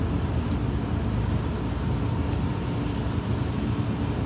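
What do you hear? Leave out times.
Air conditioner running, a steady hum under an even rush of air.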